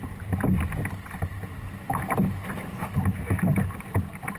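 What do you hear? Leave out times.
Choppy water slapping and splashing against a plastic Hobie Outback kayak hull, with irregular knocks and splashes as a fish is brought alongside and lifted from the water.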